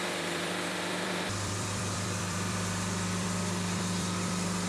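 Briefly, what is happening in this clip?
Wood-Mizer LT70 Super Wide portable sawmill running.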